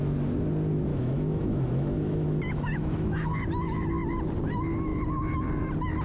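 Jet ski engine running steadily on the water, with a constant rush of wind and water noise.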